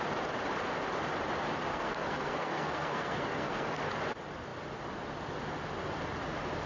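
Steady rush of the Arkansas River running over shallow rocks. About four seconds in it drops suddenly to a quieter, even rush.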